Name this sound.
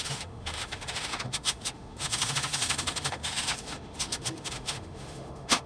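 scraping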